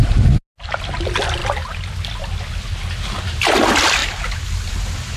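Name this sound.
water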